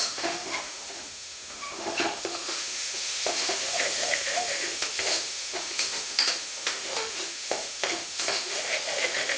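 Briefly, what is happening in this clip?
Onion-tomato masala with ground spices frying and sizzling in oil in a pressure cooker, while a metal ladle stirs and scrapes it, with frequent short scrapes and knocks against the pot. This is the masala being roasted (bhuna) in oil.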